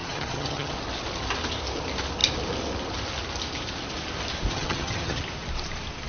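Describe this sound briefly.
Steady rain falling, a dense patter of drops.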